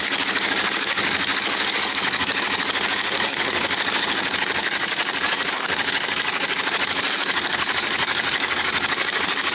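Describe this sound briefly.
Aprilia Pegaso 650's single-cylinder engine running steadily at idle just after a cold start, heard close to the engine.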